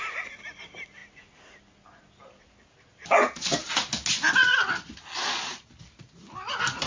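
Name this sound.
dog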